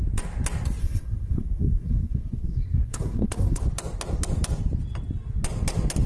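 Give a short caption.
Steel rod struck with light blows against the magnet coil (stator) plate of a Hero Honda Passion Plus engine: short bursts of several quick ringing metallic taps, about ten bursts with pauses between. The plate is being seated into the crankcase so that its O-ring seals against the engine oil leak.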